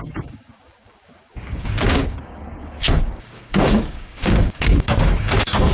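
Doors banging shut one after another, a string of sharp slams that come faster toward the end, after a couple of faint clicks at the start.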